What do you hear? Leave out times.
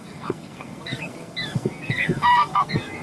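Wild geese honking, with scattered single calls throughout.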